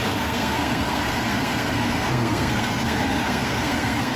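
A steady low mechanical hum, with no change over the few seconds.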